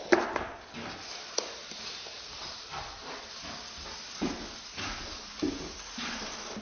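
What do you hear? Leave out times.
Drywall corner flusher on an extension handle drawn along an inside corner filled with wet joint compound: soft, irregular scraping and squishing of the mud, with occasional light knocks from the tool.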